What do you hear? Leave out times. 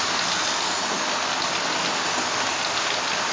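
HO scale model train of loaded coal hopper cars rolling steadily along the track, a continuous rushing rumble of small wheels on rail with faint, irregular clicks.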